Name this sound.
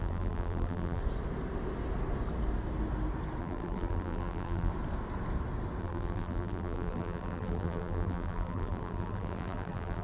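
traffic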